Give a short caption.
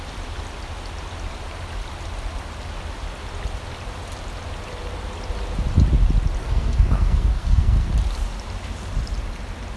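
Outdoor ambience.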